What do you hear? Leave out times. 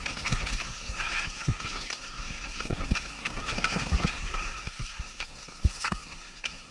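Mountain bike riding down a dry dirt trail: tyres crunching over dirt and dry fallen leaves, with frequent knocks and rattles from the bike over bumps.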